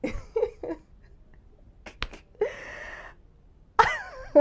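A woman's short breathy laughs and exhales, with a sharp click about two seconds in. The loudest laugh comes near the end.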